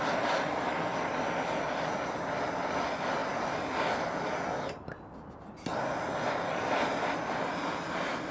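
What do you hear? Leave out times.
Gas torch flame burning with a steady rushing noise as it scorches the wood surface and cracks.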